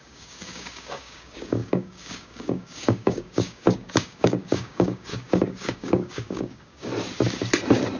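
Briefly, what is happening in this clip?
Hands squeezing and pressing thick slime, making a fast, uneven run of crackling pops and clicks as air pockets burst.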